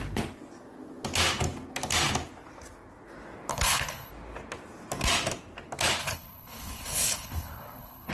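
Scattered mechanical clicks and clunks from an old Grundig radio being handled, including its piano-key band buttons being pressed down. About ten separate clicks, with quiet gaps between them.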